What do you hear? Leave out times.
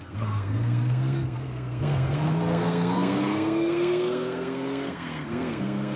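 Air-cooled flat-six engine of a historic Porsche 911 rally car accelerating hard.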